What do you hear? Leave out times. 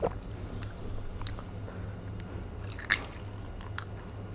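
Close-miked wet chewing and mouth sounds of someone eating spicy braised beef bone marrow.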